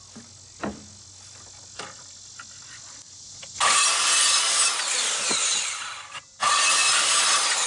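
Craftsman circular saw making two cuts through a pine board to point a stake, each cut lasting about two and a half seconds with a short break between. Before the first cut there are a couple of light knocks.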